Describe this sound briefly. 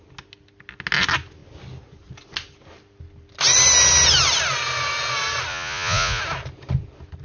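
Cordless drill/driver with a long screwdriver bit running screws into a plastic impact-wrench housing in two runs.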